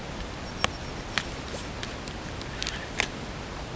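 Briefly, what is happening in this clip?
A few sharp, separate clicks of a fishing reel and rod being handled, over a faint outdoor background.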